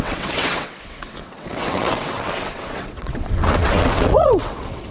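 Skis scraping and hissing over packed, chopped-up snow in a series of turns, one surge per turn. Wind rumbles on the microphone as speed picks up in the second half, and a short rising-and-falling tone sounds near the end.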